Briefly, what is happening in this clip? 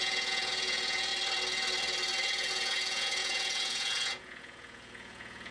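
Scroll saw cutting hard maple. There are three stretches of loud cutting.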